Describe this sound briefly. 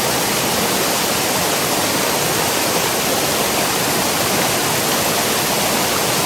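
Small mountain creek rushing and splashing over rocks in a steady, even rush of water.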